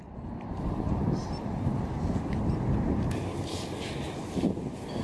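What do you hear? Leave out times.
Wind buffeting the microphone outdoors.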